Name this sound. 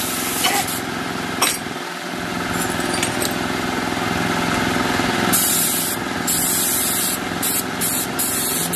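air blow gun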